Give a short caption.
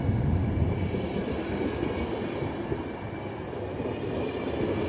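Intercity passenger coaches rolling past behind an electric locomotive.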